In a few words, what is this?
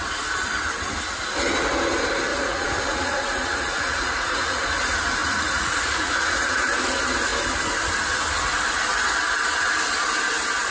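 steam locomotive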